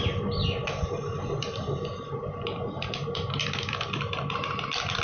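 Plastic Eno fruit salt sachet crinkling as it is handled and squeezed to empty the powder into the milk: a few scattered faint clicks at first, then rapid crackling that grows denser and louder toward the end.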